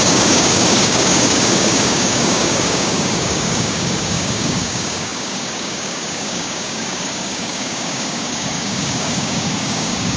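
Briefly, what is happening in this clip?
Ocean surf breaking and washing up a dark sand beach.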